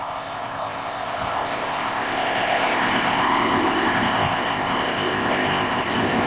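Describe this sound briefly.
Tram-trains of the T4 line running on the track.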